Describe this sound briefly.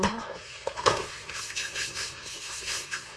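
Scattered light clicks and knocks of dishes and utensils being handled and gathered up after a meal, with some rubbing.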